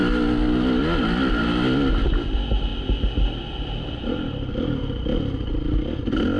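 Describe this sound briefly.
Motocross dirt bike engine revving up and down over and over as the bike accelerates out of turns and backs off into them, heard close up from an onboard camera. Occasional knocks are heard as it runs over the rough, rutted track.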